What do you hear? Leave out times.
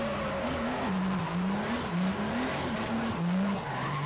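Toyota 86-X drift car heard from inside the cabin, its engine revving up and down again and again through a run of drifts over the constant noise of tyres sliding and squealing.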